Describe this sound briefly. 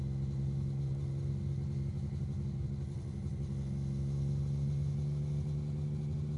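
A Triumph Street Triple 765R's three-cylinder engine running through an SC Project SC1-R titanium exhaust, heard on board with no wind noise. It holds low, steady revs at a slow pace.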